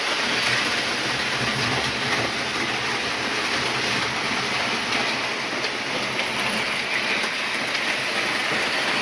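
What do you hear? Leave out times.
Electric model train running steadily on three-rail track: a steady motor hum with the sound of wheels rolling over the rails.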